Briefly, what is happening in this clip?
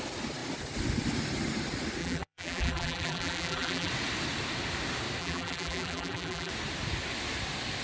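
Strong storm wind rushing through trees and buffeting the microphone, the gust-front winds of a severe bow-echo thunderstorm.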